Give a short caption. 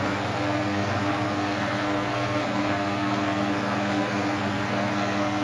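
20-inch box fan running at speed: a steady rush of air from the spinning blades, with a steady motor hum beneath it.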